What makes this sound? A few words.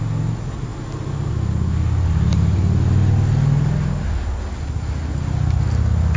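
vehicle engine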